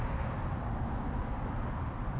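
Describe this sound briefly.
Steady low wind rumble on a GoPro's microphone while riding a road bike. Over it, a rushing road and traffic noise swells and fades several times as vehicles pass.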